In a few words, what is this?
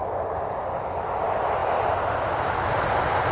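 rushing noise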